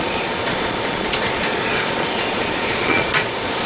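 Steady low hiss of a quiet room, with a faint click about a second in and a sharper, short click near the end as a small plug connector and its wire are handled on a table.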